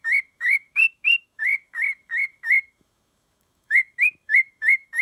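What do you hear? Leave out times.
Cockatiel singing.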